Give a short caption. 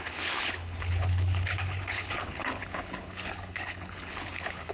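Plastic tarp rustling and crinkling as it is handled and pulled over a roof rack, with light ticks, over a low steady rumble that comes and goes.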